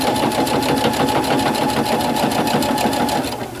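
Electric sewing machine running at speed, stitching a zigzag seam through layered cuddle fabric: a steady motor hum with a rapid, even clicking of the needle. It stops about three and a half seconds in.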